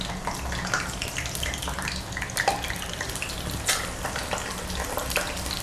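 Chicken and potato-slice skewers deep-frying in hot oil in a kadai: a steady sizzle with scattered small crackles and pops.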